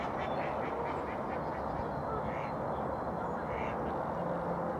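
Ducks quacking: a quick run of short calls in the first second, then two single calls about a second apart, over steady low background noise.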